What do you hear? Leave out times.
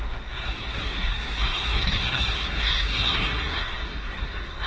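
Wind buffeting the microphone during a fast downhill ride: a gusty low rumble with a steady hiss over it.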